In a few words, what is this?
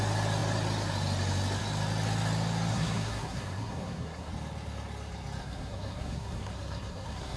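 tractor engine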